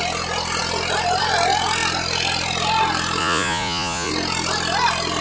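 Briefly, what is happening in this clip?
Swaraj 855 FE tractor's three-cylinder diesel engine running steadily under load as it slowly pulls a train of loaded trolleys, with a crowd's shouts mixed in.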